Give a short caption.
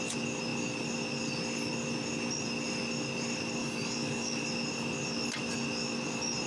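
Crickets chirping steadily, with a faint steady hum beneath.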